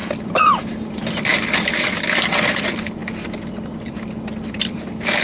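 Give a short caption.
Crunchy rolled tortilla chips (Takis Fuego) being chewed, heard as irregular clusters of crackly crunches, mixed with the crinkle of a plastic chip bag.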